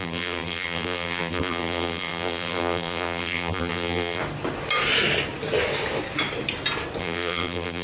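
Spoons, forks and chopsticks clinking irregularly against ceramic noodle bowls as several people eat, with one sharper clink about four and a half seconds in.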